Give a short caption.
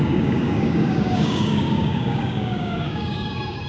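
R211A New York City Subway train arriving in the station: a loud, steady rumble of wheels and cars passing.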